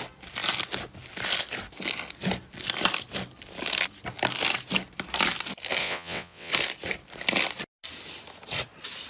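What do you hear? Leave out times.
Fluffy slime pressed and pulled apart by hand, making rapid crackling, tearing pops.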